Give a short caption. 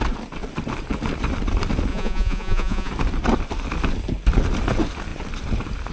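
Mountain bike riding fast down a rough forest trail: tyres rolling over dry leaves and loose stones, with a constant irregular clatter of knocks and rattles from the bike, and wind noise on the microphone.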